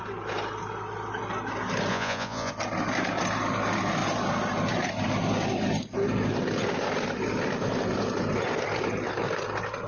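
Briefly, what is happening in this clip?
Tractor-mounted sugarcane stubble shaver at work: loud, continuous clatter and scraping as its rotating cutter chops cane stubble at ground level, over the tractor engine.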